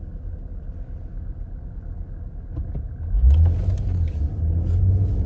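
Car interior noise: the low rumble of the car driving, heard inside the cabin, growing louder about three seconds in.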